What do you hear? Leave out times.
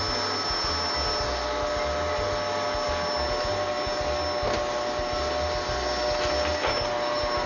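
Battery-powered toy vacuum cleaner running with a steady whine from its small motor as it sucks up small plastic beads.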